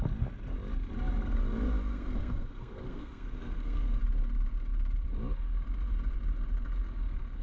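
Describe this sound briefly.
Enduro dirt bike engines revving up and down repeatedly while riding rough off-road track, with a steady low rumble and scattered clattering knocks.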